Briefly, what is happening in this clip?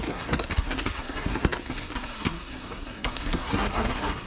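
2021 Propain Spindrift mountain bike descending a steep dirt and rock trail, heard from a camera on the rider: a steady rush of tyre and wind noise, dense with small knocks and rattles as the bike runs over stones and roots.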